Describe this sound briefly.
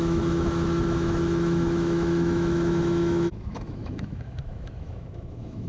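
Small outboard motor on an aluminium fishing boat running under way at a steady speed, a constant hum over a rushing wash.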